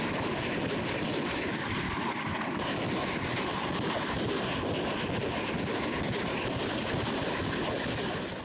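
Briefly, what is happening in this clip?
Tracked multiple rocket launcher firing a ripple salvo: a loud, continuous rocket roar that holds steady.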